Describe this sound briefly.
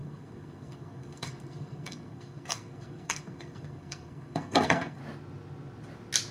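King crab leg shells cracking and snapping as they are broken open: a string of sharp cracks with small clicks between them.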